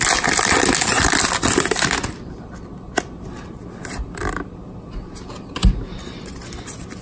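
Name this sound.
foil wrapper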